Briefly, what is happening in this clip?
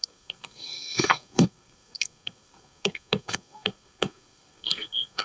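Irregular sharp clicks and taps of a stylus on a tablet screen as pen strokes are drawn, three of them louder than the rest.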